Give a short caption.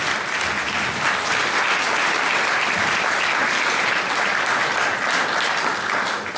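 Audience applauding.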